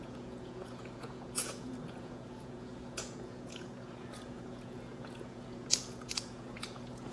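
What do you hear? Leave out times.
Scattered sharp clicks and crackles of cooked crab shell being picked apart by hand, with some quiet chewing.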